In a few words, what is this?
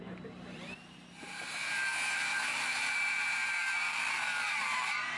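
power tools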